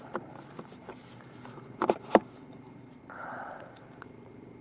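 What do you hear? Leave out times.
Handling noise from an RC plane and its gear: sharp clicks and knocks and short bouts of scraping and rustling.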